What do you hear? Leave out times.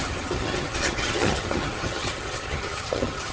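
Rustling and handling of a fabric backpack and bag being packed by hand: irregular rustles and light knocks over a steady low hum.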